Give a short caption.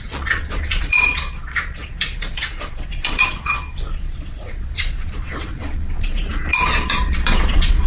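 Metal spoons and chopsticks clinking and scraping against ceramic bowls during a meal.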